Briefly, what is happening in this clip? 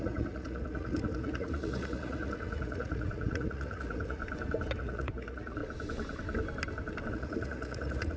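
Muffled boat-engine drone heard underwater through the camera housing, with a fine, steady whirring rhythm.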